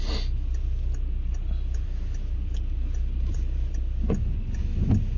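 Inside a car's cabin: the engine idling as a steady low rumble, with a light, regular ticking of the turn-signal relay. Near the end, two short thumps about a second apart as the windscreen wipers sweep.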